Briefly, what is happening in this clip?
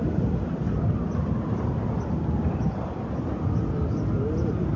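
Busy city street ambience: a steady low rumble of traffic with faint chatter of passers-by.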